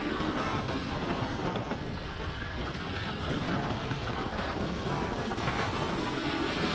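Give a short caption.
Wind rushing over the microphone mixed with a motorcycle engine running while riding at speed.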